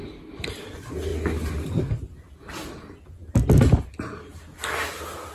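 Irregular rustling and handling noise with a sharp knock a little before three and a half seconds in.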